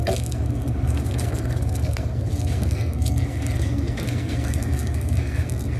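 Cat biting and gnawing at a red lobster held in a hand: soft wet clicks, smacks and rustles, over a steady low hum.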